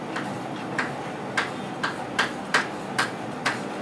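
Chalk striking and stroking a chalkboard while a word is written: a string of short, sharp clicks, about two a second at an irregular spacing.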